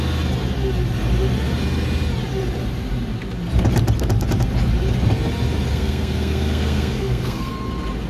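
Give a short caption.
Telehandler's diesel engine running, heard from inside the cab, its note shifting as the boom is worked.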